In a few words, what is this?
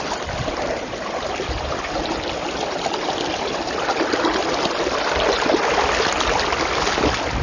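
stream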